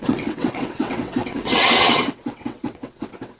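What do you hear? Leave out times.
Half-scale Essex caloric (Stirling-cycle hot-air) engine running with the torch off, its moving parts making a faint, fast, even ticking.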